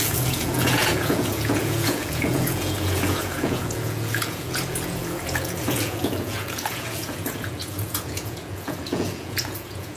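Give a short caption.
A hand sloshing and squeezing in tamarind water in a clay pot, crushing salt and dried red chillies into it: irregular splashing and small drips over a low steady hum.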